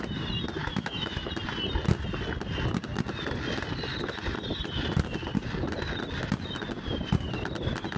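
Fireworks display: a steady rumble of bursting shells with many sharp bangs and crackles, and a string of short, high, falling whistles repeating every half second or so.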